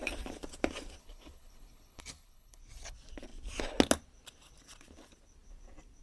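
Hobby knife cutting through a balsa wing rib along a steel ruler: short scraping cuts with a few sharp clicks in between, the loudest about halfway through. The rib's leading edge is being trimmed down a little at a time to fit.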